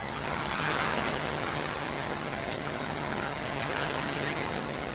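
Ocean surf washing onto a beach: a steady rushing wash of waves.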